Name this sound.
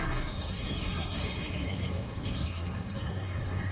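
thump and birds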